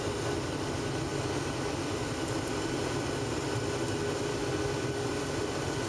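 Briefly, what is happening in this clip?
Steady cabin roar inside a Boeing 737-700 jetliner in flight, descending on approach: engine and airflow noise at an even level, with a faint steady hum running through it.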